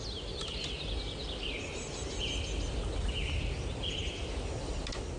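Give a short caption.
Birds singing with many short chirping phrases over a steady low rumble.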